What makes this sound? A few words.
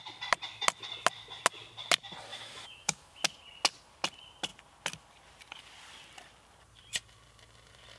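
hatchet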